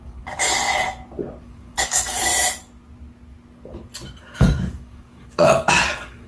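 A person blowing out two long, hard breaths, then a short knock and a rough, cough-like throaty sound near the end, as a swallow of hot toddy burns going down.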